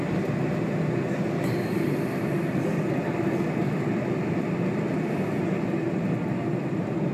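Steady rumble and hiss inside the cabin of a Boeing 747 airliner taxiing after landing, heard from a window seat over the wing.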